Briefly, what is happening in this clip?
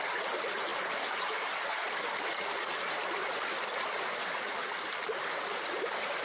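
Running stream.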